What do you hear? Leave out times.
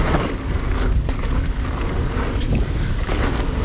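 Norco Range VLT electric mountain bike ridden fast down a dry, sandy dirt trail: tyres rumbling over dirt and roots, with frequent clatters and knocks from the bike rattling over bumps, and wind buffeting the microphone.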